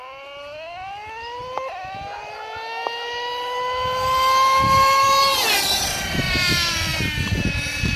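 Traxxas Revo 3.3 nitro RC monster truck's small two-stroke nitro engine at full throttle, a high-pitched whine rising steadily for about five seconds as the truck accelerates, then dropping abruptly about five seconds in and running on rougher and lower. Wind rumbles on the microphone.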